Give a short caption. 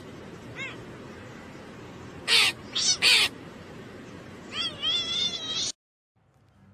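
A crow cawing and a cat meowing at it.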